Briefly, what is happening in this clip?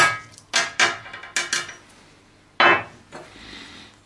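Pieces of cut steel (square tube, pipe, rod and a bolt) set down one at a time on a metal table top: about six sharp metallic clanks.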